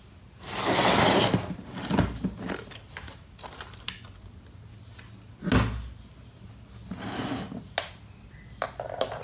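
Hands handling a plastic toolbox: a single sharp plastic snap about five and a half seconds in as its latch is flipped open, with rustling and small clicks of handling around it.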